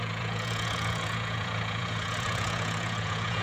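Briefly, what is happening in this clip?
Mahindra Arjun Novo 605 DI tractor's four-cylinder diesel engine running under heavy load as it pulls a loaded trolley through soft dirt.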